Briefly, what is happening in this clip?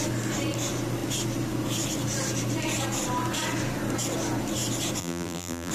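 Pencil writing numbers on notebook paper: a run of short, irregular scratching strokes.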